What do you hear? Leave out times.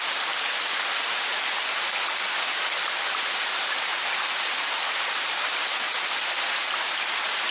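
Heavy rain falling steadily on a paved street.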